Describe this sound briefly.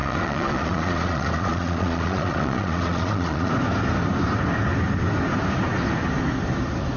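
Electric street trams passing, with a steady rumble of wheels on the rails.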